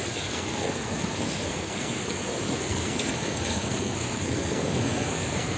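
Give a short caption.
Steady, loud rushing and churning of harbour water pulled along by a tsunami surge current after an earthquake.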